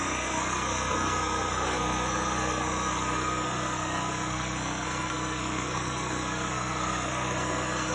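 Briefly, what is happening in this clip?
Westinghouse WGen9500DF dual-fuel portable generator running steadily on propane just after starting, before any charging load is switched on. Its note shifts slightly a few times.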